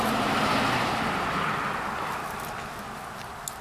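A car going past on a nearby road: its tyre and engine noise is loudest at first and fades steadily away.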